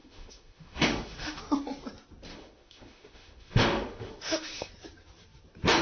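A light swinging door banging three times as a dog pushes through it: once about a second in, again near four seconds, and once more at the end.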